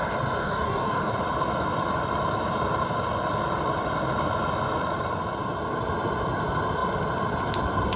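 Propane fish fryer burner running steadily under the heating grease, with a continuous even roar. A couple of sharp clicks come near the end.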